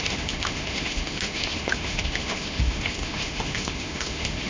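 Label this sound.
rain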